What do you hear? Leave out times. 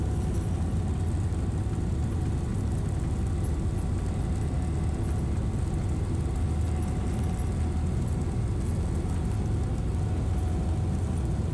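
Cabin noise of a Boeing 777-300ER taking off, heard from a window seat: its GE90 engines at takeoff thrust give a loud, steady rumble with a steady whine on top as the aircraft rolls down the runway, lifts off and climbs.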